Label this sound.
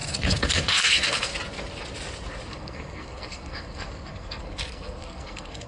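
football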